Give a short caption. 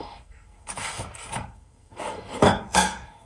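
Eggs being cracked into a small glass cup.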